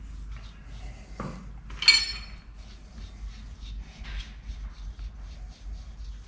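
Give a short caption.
Light metallic clinks and ticks of tools and parts being handled on a bare V6 engine block.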